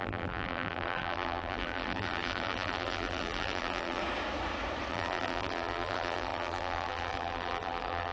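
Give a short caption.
Twin jet engines of a Boeing 737 airliner on final approach to land.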